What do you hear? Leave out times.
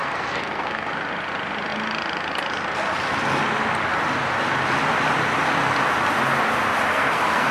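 An engine running with a low hum that slowly drifts down in pitch, over a steady rush of outdoor noise.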